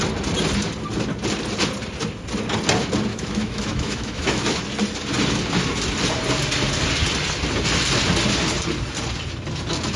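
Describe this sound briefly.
Hydraulic excavator's diesel engine running under load while its bucket presses into and breaks up reinforced concrete slabs, with continual crunching, cracking and scraping of concrete rubble.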